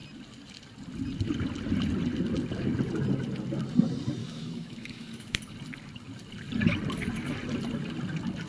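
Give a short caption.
Underwater bubbling and rushing, heard from inside a dive camera's housing.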